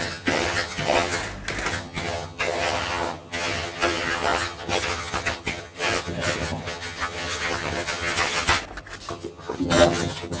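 A utensil scraping and clinking against a bowl while chocolate-coated Rice Krispies are scooped out, with the crackle of the cereal, in a busy run of short scrapes and taps.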